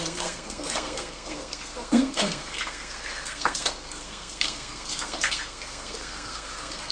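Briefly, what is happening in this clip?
A handheld salon shower head sprays water over hair into a backwash basin, with scattered splashes and spatters as gloved hands work the wet hair.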